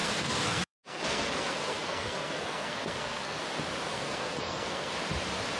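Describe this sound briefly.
Steady rushing of a 39-foot waterfall, an even hiss of falling water.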